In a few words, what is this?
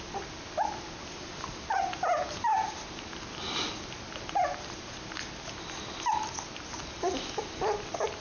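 puppy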